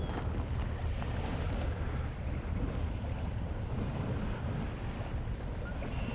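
Steady, deep rushing ambience with a few faint, short, high chirps scattered through it.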